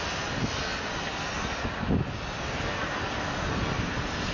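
Steady outdoor background rumble and hiss, with two soft low thumps about a half and two seconds in.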